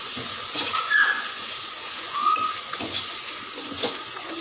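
Chopped onion, tomato, dried red chillies and coriander leaves sizzling in oil in a kadai, with a steady hiss. A spatula stirs them, scraping and tapping against the pan in a handful of strokes; the loudest comes about a second in.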